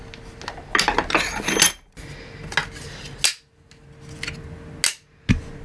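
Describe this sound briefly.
Hard 3D-printed PLA parts clicking and knocking as they are handled and set down on a workbench: a run of short, sharp clacks at irregular intervals.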